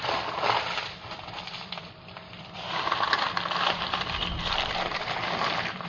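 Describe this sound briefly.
Baking parchment rustling and crinkling as it is unwrapped and opened out from around a rolled sponge cake.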